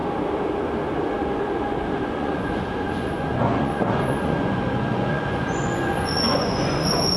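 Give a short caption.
Buenos Aires Subte Line A series 200 train running slowly into the depot tunnel, growing steadily louder as it approaches.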